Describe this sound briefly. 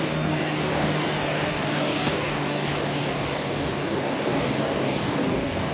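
Steady rush of surf and wind on the beach, with a faint low steady hum underneath for most of it.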